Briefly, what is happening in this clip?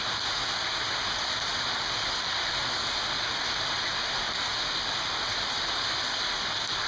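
Steady hiss of rain, with no other sound standing out.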